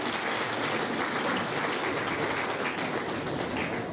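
Audience applauding, a dense steady clapping that eases off near the end.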